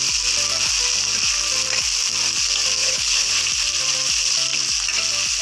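Sliced onions, tomato and green chillies sizzling as they fry in oil in a metal kadai while a steel ladle stirs them. Beneath the steady sizzle runs a low repeating pattern of tones, about three a second.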